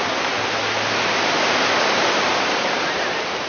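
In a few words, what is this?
ocean waves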